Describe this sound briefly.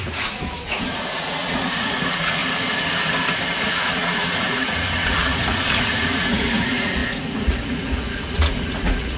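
Kitchen faucet running water into a stainless steel sink, filling a measuring cup.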